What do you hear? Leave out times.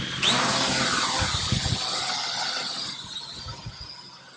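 Supertoy E88 mini quadcopter's small motors and propellers whining in flight, the high pitch wavering up and down as it manoeuvres low over the ground.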